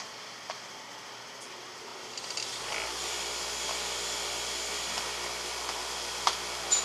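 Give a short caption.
Hands working three-strand rope into a grommet, with scattered sharp clicks and knocks of handling.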